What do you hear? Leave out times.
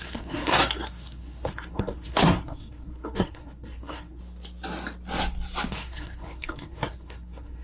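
Large cardboard monitor box being cut along its seam and pulled open: scraping, tearing and crinkling of cardboard and packing tape.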